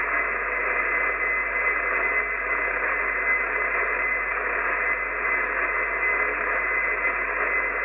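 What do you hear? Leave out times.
Icom IC-751 HF receiver putting out steady hiss and static on an empty channel, with a thin steady whistle under the hiss: no station is transmitting.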